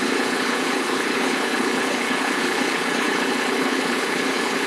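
Steady machinery noise of a ship's engine room: a constant running drone with a thin, steady whine over it, unchanging throughout.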